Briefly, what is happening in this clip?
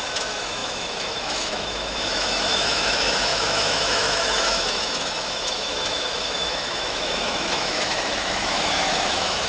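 A white Tata hearse van's engine running as the van moves slowly past at close range, over steady street noise with voices.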